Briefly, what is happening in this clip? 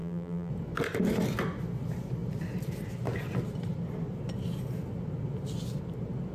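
Kitchen utensils clinking and knocking against a glass mixing bowl of rice flour.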